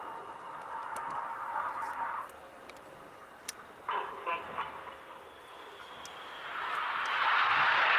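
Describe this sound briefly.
Red Arrows BAE Hawk T1 jets' turbofan engines heard in a low-level display pass: after a quieter stretch.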